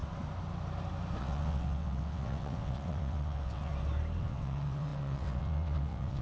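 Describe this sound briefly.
Jeep Wrangler's engine running at low revs under load as it crawls over boulders, the revs rising and falling with the throttle.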